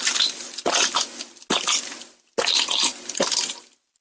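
A person gulping grape juice from a glass: five swallows, a little under a second apart.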